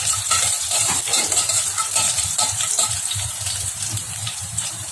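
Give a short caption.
Mustard seeds and green chillies sizzling and crackling in hot oil in a stainless steel kadai, with a metal spoon stirring through them: a tempering (oggarane). The crackle slowly dies away as the pan cools with the stove switched off.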